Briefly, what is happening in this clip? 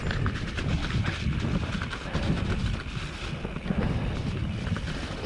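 Mountain bike rolling downhill on a dirt singletrack: steady tyre noise on the dirt, with a running rattle and irregular knocks as the bike goes over roots and bumps.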